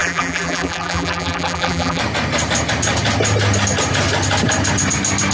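An engine or motor-driven workshop machine running steadily with a rapid, even beat of about nine pulses a second.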